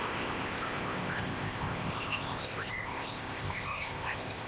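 Steady wash of surf breaking and running up a sandy beach, with faint distant voices of people in the water.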